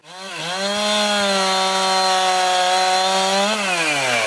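A chainsaw engine revs up and holds a steady high speed for about three seconds, then its pitch falls steadily as the throttle is released and it winds down.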